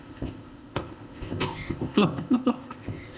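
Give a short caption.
Chopsticks clicking and scraping in ceramic bowls as noodles are mixed.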